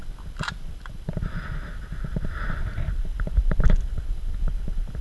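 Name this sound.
knocks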